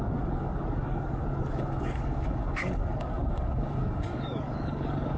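Steady low roar of a large fuel-tanker fire, with a constant low hum underneath and a few sharp pops about three to four and a half seconds in.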